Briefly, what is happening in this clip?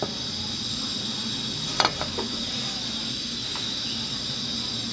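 A steady, high chirring chorus of insects.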